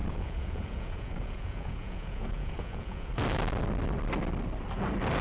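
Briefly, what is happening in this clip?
Steady low rumble of a truck driving on a wet highway, heard from inside the cab.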